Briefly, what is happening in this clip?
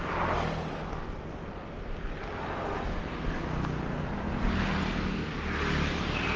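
Yamaha YZ250 supermoto's single-cylinder two-stroke engine idling steadily, while a few vehicles pass by on the road, each swelling and fading.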